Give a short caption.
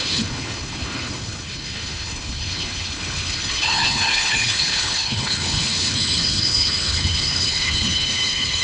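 Railcar wheels squealing against the rails as a train rolls past: several steady high-pitched squeals at once that swell and fade, over the low rumble of the train.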